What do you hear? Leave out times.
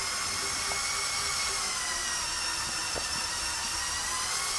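Electric drive motors of a LEGO Technic 42129 Mercedes-Benz Zetros trial truck whining steadily through the gear train as the model crawls, the pitch wavering slightly with the load.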